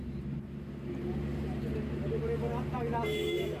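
Background voices of people talking over a low steady rumble like passing road traffic, with a brief higher-pitched sound near the end.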